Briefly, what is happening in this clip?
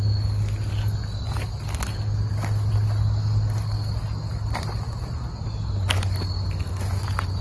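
Footsteps on dry wood-chip and straw mulch, irregular crisp steps spread through, over a steady low rumble. Insects chirp high and thin in the background.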